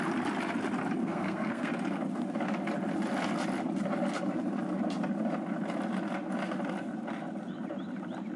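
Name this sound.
dolly wheels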